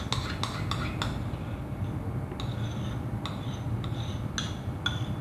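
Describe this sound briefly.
Metal spoon clinking and scraping against a small cup while spooning out sweetened condensed milk.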